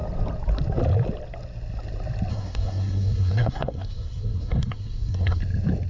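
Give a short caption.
Underwater sound picked up by a camera mounted on a speargun: muffled water rushing and rumbling, broken by many irregular sharp knocks and thuds.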